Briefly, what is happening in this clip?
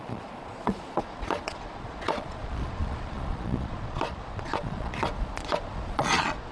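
Kitchen knife chopping yellow bell pepper on a wooden cutting board.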